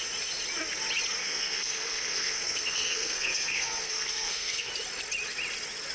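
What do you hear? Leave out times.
Steady high-pitched insect drone with scattered short bird chirps.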